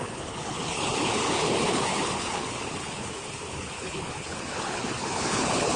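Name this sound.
ocean waves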